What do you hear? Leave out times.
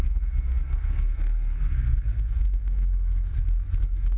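PGO 500i off-road buggy's engine running steadily as it climbs a trail, with its pitch rising and easing slightly.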